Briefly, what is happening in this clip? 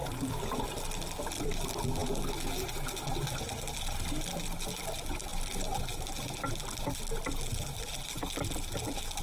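Muffled underwater water noise with a low rumble, broken by three short hissing bursts of bubbles.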